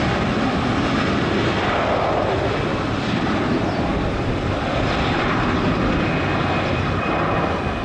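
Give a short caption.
Jet engines of an Airbus A321 airliner at takeoff power on its takeoff roll, a loud rushing roar that swells and eases a few times.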